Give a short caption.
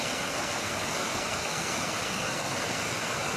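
Roughlock Falls, a waterfall, pouring steadily with an even, unbroken rush of falling water.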